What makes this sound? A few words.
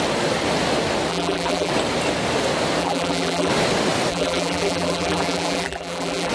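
river rapids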